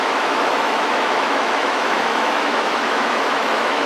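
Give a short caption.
E2 series Shinkansen train standing at the platform: a steady, even rushing noise from its running equipment, with no rise or fall of a passing train.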